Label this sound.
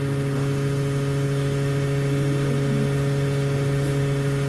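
electrical hum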